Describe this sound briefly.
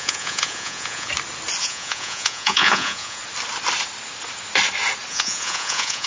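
Scattered light clicks, taps and rustles of handling work.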